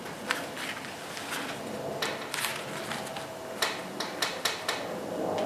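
Hands working wrap material around the edge of a small panel: soft rustling and scuffing, with scattered light clicks and taps.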